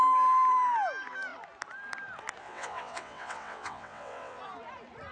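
A nearby spectator's long, loud, high-pitched "woo" cheer: the voice slides up, holds about a second and falls away. A shorter whoop follows about one and a half seconds in, over scattered clapping and crowd voices.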